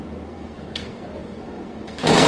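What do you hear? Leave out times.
Cordless impact driver with a 9/16 socket hammering a nut down on the mower deck's pulley bolt, in two bursts.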